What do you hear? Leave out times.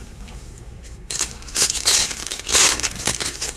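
Foil trading-card pack wrappers being torn open and crinkled in hand, in repeated crackling bursts with short pauses between.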